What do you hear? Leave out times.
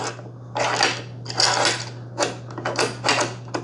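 Manfrotto 504X fluid video head's quick-release plate being worked by hand: the release button clicks and the plate slides and scrapes in its clamp.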